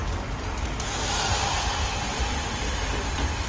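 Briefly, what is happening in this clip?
Food sizzling in a pan on the stove over a steady low rumble.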